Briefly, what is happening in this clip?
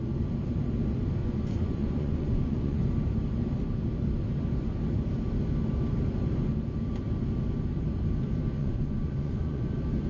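Steady airliner cabin noise inside an Airbus A330-200 on descent: airflow and the drone of its General Electric CF6 turbofan engines, with a faint steady high whine.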